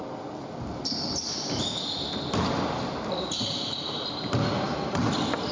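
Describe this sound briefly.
A basketball bouncing on a hardwood gym floor, a few separate thuds.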